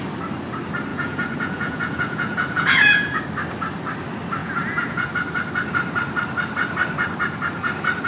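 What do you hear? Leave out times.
Animal calls.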